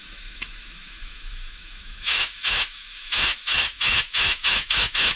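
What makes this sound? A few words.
air blow gun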